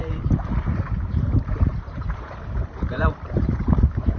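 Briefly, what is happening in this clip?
Wind buffeting the microphone on an open river raft.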